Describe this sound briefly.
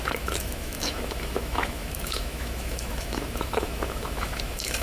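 Close-miked, quiet eating of noodles: soft chewing and sucking-in of noodle strands, heard as scattered small wet clicks.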